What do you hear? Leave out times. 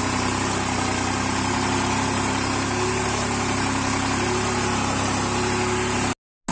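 New Holland diesel tractor engines running steadily under load, one of them hauling a loaded trolley, across several clips joined by brief cuts.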